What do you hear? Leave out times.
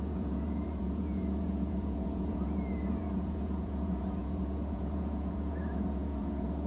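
A steady low hum made of several constant tones, with faint, scattered short calls from a flock of birds feeding on the water.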